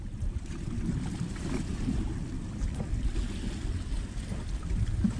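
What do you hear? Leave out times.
Wind buffeting the microphone as a steady low rumble, with small waves washing against the boulders of a rock breakwater.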